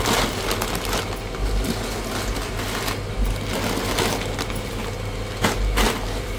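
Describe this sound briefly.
Plastic-wrapped grocery packets rustling and crinkling as they are handled and set down, with scattered light knocks at irregular moments.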